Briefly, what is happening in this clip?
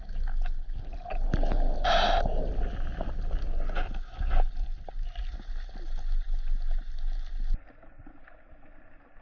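Underwater sound picked up by the diver's camera: water gurgling and clicking.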